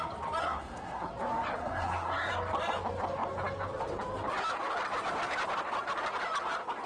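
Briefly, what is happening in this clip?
A large flock of caged laying hens clucking and calling over one another, many birds at once.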